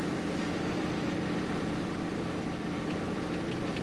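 Steady drone of a cabover semi-truck's diesel engine and its tyres on wet pavement, heard inside the cab while cruising at highway speed.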